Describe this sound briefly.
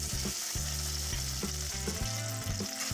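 Oil sizzling in a stainless steel pan as chopped green chilies and boiled potato pieces fry and are stirred.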